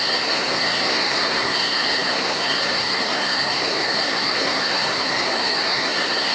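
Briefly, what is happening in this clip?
Steady chorus of insects, crickets chirping in a fast, even pulse, unchanging throughout, with two faint clicks.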